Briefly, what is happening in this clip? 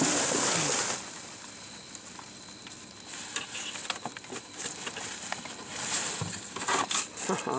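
Plastic bags and bubble-wrap packaging crinkling and rustling as they are rummaged through by hand.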